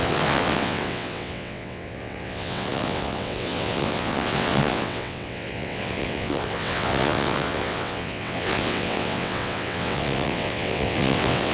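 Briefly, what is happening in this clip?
Small waves breaking and washing over a shallow sandy lake shore.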